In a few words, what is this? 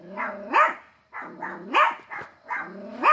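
dog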